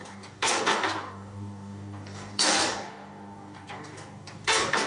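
Spring-loaded Grass Flap OCDC chute blocker on a walk-behind mower's side discharge snapping shut against the deck, a metallic clank three times about two seconds apart, over a low steady hum.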